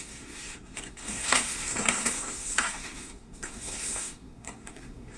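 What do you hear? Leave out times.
Hand snips cutting thin metal grill mesh.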